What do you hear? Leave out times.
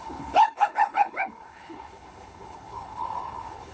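Pekingese dog yapping.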